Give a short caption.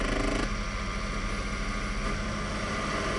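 Proxxon PD 250/e mini lathe running, its three-jaw chuck spinning while the tool turns a short piece of steel bar.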